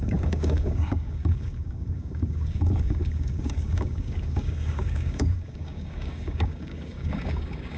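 Scattered knocks and clicks on a plastic fishing kayak over a steady low rumble of water and wind, as a sea bass is landed in a landing net; one sharper knock comes about five seconds in.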